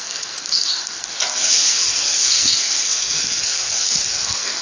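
Giant trevally fillets sizzling in a wire grill basket over charcoal: a faint, steady hiss with a few small crackles, setting in about one and a half seconds in. A couple of faint bird chirps come near the start.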